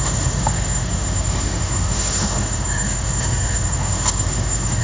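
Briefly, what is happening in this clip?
Water sloshing and trickling as young long-tailed macaques wade and play in a shallow pond.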